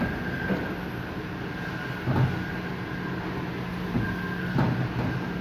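A steady machine hum with a few short knocks and clunks as a yellow polyethylene gas service pipe is worked into a metal service box.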